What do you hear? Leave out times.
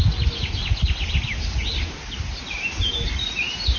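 Small birds chirping in quick, short calls, with a low, uneven rumble underneath.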